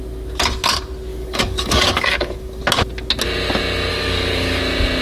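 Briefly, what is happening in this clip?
Single-serve pod coffee maker being loaded and started: a run of sharp plastic clicks and knocks as the lid is worked and the mug set in place.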